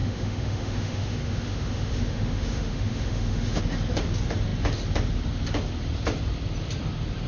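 Steady low rumble of street traffic. About halfway through comes a run of sharp knocks, roughly three a second, lasting some three seconds.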